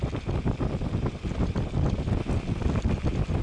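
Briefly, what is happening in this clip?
Wind buffeting the microphone of a moving e-bike.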